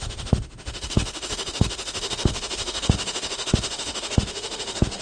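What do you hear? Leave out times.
Soundtrack percussion.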